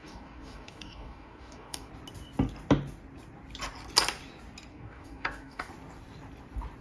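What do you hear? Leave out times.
Metal chopsticks and tableware clinking and knocking against ceramic dishes during a meal: a scattering of sharp taps.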